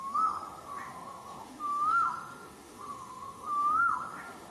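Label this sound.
animal call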